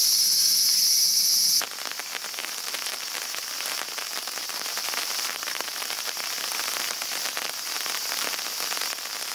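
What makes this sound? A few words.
rain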